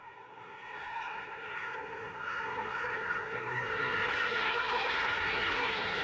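Propeller plane engine droning as it approaches, growing steadily louder, then falling in pitch over the last second or two as it passes: a flyby.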